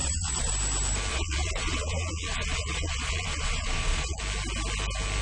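Steady electrical mains hum with a constant background hiss, and a faint high whine that stops a little over half a second in.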